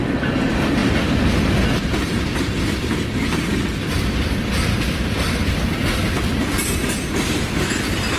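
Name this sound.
train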